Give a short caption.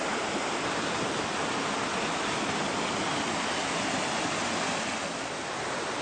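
Water from a small waterfall rushing and splashing down a rocky cascade, a steady rushing noise whose tone shifts slightly a few times.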